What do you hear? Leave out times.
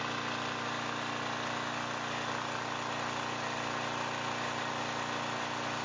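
Coleman Powermate 1500 portable generator's small engine running steadily under a run test.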